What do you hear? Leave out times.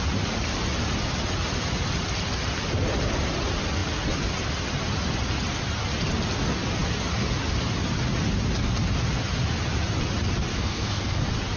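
Heavy rain pouring steadily onto asphalt and tree leaves.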